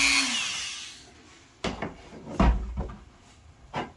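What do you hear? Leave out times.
Dremel rotary tool with a fiber cutoff wheel running at speed, with two louder stretches of grinding as the wheel cuts a slot into the head of a small brass screw.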